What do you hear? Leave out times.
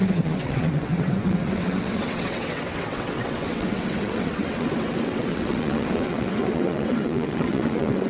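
Double-headed steam train.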